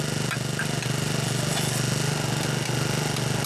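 An engine running steadily with a low, even hum, and scattered sharp clicks over it, the loudest about half a second in.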